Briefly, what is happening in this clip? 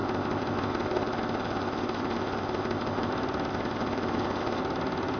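Super 8 film projector running steadily: a constant mechanical hum of motor and film transport, with several fixed tones.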